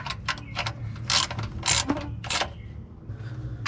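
Spin-on oil filter being unscrewed by hand from a Toyota engine: a few light clicks, then three short rasping scrapes about half a second apart as it turns, and more clicks near the end. A steady low hum runs underneath.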